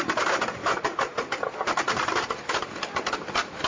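Firecrackers packed inside a burning Ravana effigy going off in a rapid, continuous crackle of many sharp bangs.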